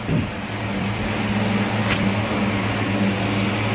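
A steady low machine hum with an even hiss over it, like a fan or other running appliance in the room.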